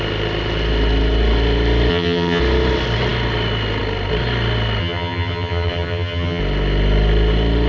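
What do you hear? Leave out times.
BMW R1250 GSA's boxer twin engine under way, revving up in about four strong swells of acceleration out of the bends and dropping back off the throttle in between.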